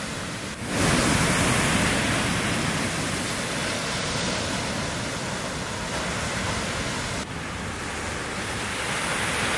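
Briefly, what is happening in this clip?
Ocean surf: small waves breaking and washing in a continuous rushing noise.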